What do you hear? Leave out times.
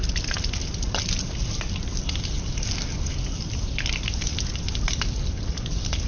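Water from a small garden fountain splashing and dripping as a raccoon paws and dabbles in it, with many quick splashes throughout.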